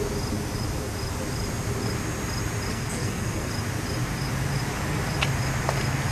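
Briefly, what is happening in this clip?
An insect chirping in the grass.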